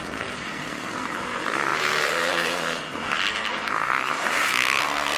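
Motocross bike engines revving, louder from about one and a half seconds in, the pitch rising and falling.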